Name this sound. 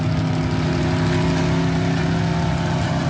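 race car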